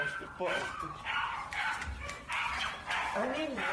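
A large American Bully dog vocalizing excitedly while jumping up to greet a woman, with her voice mixed in; a wavering pitched call starts near the end.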